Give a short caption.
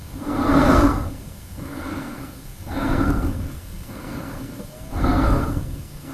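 Binaural ear-licking ASMR.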